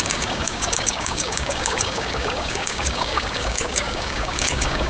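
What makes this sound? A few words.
clicks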